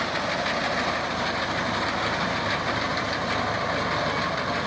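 2003-model Ghazi tractor's diesel engine running steadily under load as its front-mounted reaper cuts standing wheat.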